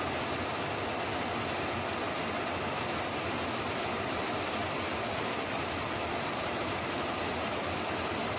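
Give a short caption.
Rain falling steadily, a dense, even hiss of drops that does not change.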